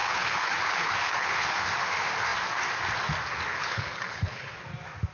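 Audience applauding, the clapping dying away toward the end.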